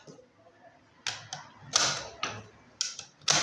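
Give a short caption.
Cartridges in .308 (7.62×51 mm) being pressed one at a time into an HK G3 rifle box magazine, each round snapping into the feed lips with a sharp metallic click.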